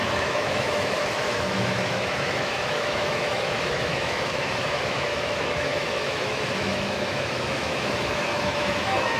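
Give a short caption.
O-scale model trains running on the layout's track: a steady rumble of wheels on rail with the hum of the electric motors.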